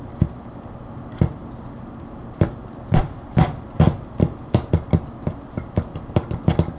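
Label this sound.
clicks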